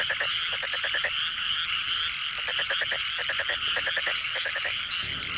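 Frogs croaking in quick rattling runs, each run a string of rapid pulses, repeating every second or so over a steady high chorus, with short rising chirps mixed in. It is a faint night-time chorus.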